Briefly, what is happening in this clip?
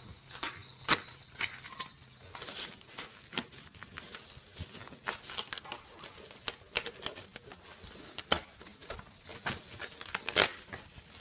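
Die-cut cardboard pieces of a 3D puzzle being punched out of their sheet: a run of irregular sharp pops and small tearing sounds of card, with rustling as the sheet is handled.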